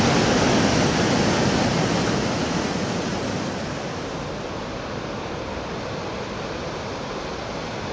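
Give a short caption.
Waterfall pouring over rock ledges into a pool, a steady loud rush of water.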